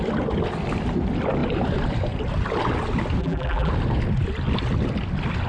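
Kayak paddle strokes: the blade dipping and pulling through lake water with repeated soft splashes, and water washing along the hull.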